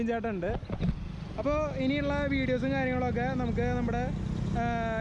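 Men's voices talking to the camera over a steady low rumble of road noise.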